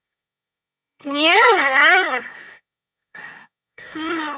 Speech > Solo speech
someone wanted more kitty sounds, so here they are :>